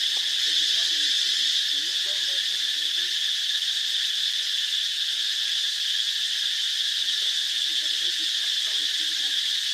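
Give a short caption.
Insect chorus: a steady, unbroken high-pitched drone.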